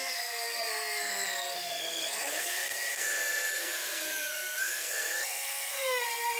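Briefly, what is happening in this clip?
Electric drill mounted in a drill-press stand, running at high speed and boring into a wooden board. Its whine sags in pitch as the bit bites into the wood and climbs back as the load eases.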